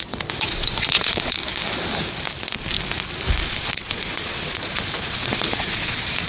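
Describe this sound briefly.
Wood fire crackling, with irregular sharp pops and snaps.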